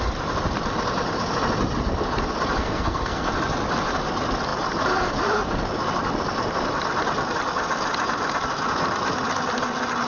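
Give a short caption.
Electric dirt bike ridden at speed over a rough dirt trail: a steady, loud rush of wind and tyre noise on the rider-worn microphone, with constant rattling and knocks from the bike over the bumps and a wavering whine that rises and falls with the throttle.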